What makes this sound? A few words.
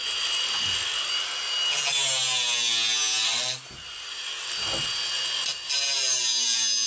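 power tool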